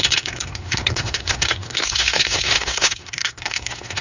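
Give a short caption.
A shiny foil trading-card pack wrapper being torn open and crinkled by hand.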